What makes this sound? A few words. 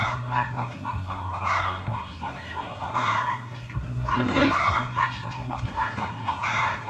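chicken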